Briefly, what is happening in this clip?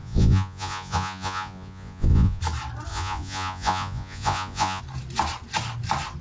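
Kitchen knife chopping spring onions on a plastic cutting board.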